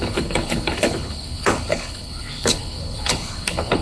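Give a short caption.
Scattered sharp metallic clicks and ticks of a screwdriver undoing the door striker bolts on a Toyota AE86's door pillar. Under them, a steady high insect chirr, like crickets, runs throughout.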